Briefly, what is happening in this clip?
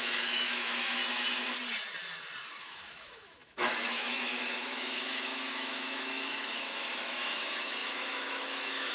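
Circular saw cutting a sheet of plywood.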